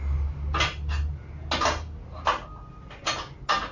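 Irregular metallic clinks and taps, about six in all, from nuts and fasteners being worked onto the pole clamp of an LED street-light luminaire. A low hum runs under the first half and stops.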